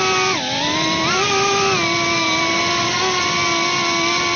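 FPV quadcopter's brushless motors and propellers whining, picked up close by the drone's onboard camera. The pitch dips briefly about half a second in, rises again, then holds fairly steady as the throttle settles.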